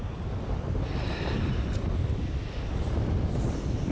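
Wind buffeting the microphone in a steady low rumble, with the sea washing over the rocks behind it.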